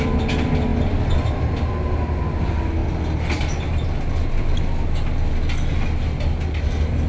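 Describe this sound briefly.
Scania L94UA city bus heard from inside the cabin while it drives.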